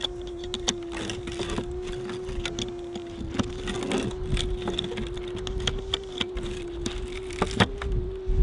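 Pliers clicking and scraping on a slotted metal hive entrance strip, in scattered sharp metal ticks and knocks, with wind rumble on the microphone and a steady hum underneath.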